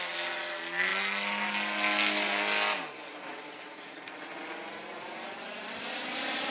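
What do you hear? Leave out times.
Radio-controlled Yak 54 aerobatic model plane flying overhead, its propeller engine repeatedly rising and falling in pitch and loudness through its manoeuvres.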